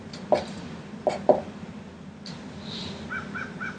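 Dry-erase marker writing on a whiteboard. A few faint taps and strokes come first, then near the end a run of short, evenly spaced squeaks, about four a second.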